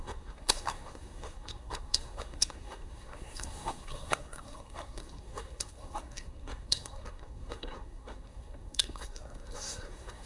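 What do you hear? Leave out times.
Close-miked chewing and mouth sounds of someone eating boiled pork hock and rice with her fingers.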